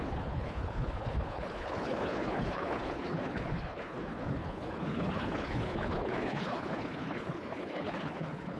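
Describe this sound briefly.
Rushing river water running through a riffle around a kayak, with wind buffeting the microphone.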